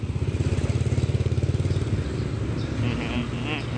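Motor scooter engine running close by on the street, a fast low pulsing that is strongest in the first half. Short high chirps come in near the end.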